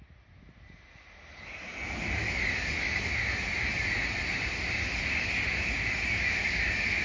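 A Tokaido Shinkansen N700-series train passing at high speed without stopping. It builds up about a second in, then holds as a loud, steady rush of hiss over a low rumble.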